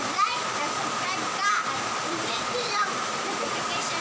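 A girl's voice in a few short bursts of talk or laughter over a constant, fairly loud background hiss with a faint steady whine.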